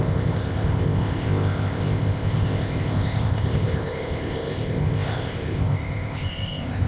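Diesel engines of a site dumper and a tracked excavator running steadily, the dumper driving past. A high beeping tone joins near the end.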